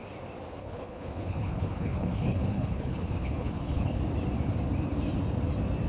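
Insects chirping in a steady, even rhythm, with a low rumble swelling up about one and a half seconds in and continuing under them.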